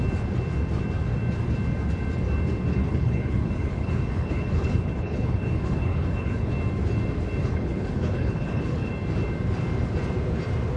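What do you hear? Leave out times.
Freight train cars rolling past on the rails.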